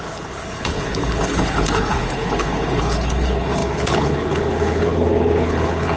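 Car engine and road rumble heard from inside the cabin. It grows louder about half a second in and then runs steadily, broken by a few sharp knocks as the camera is handled.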